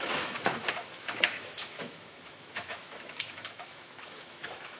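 Typing on a computer keyboard: soft, irregular key clicks, several in the first two seconds, then fewer and fainter.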